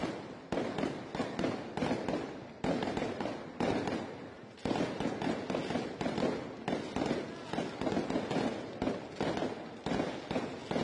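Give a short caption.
Fireworks going off close by in a rapid, unbroken barrage.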